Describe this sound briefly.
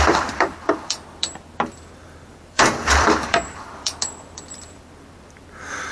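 .45 ACP Glock pistol fired with 230-grain full-metal-jacket rounds.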